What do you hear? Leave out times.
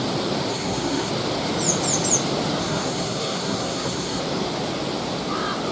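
Steady rush of autumn wind through forest.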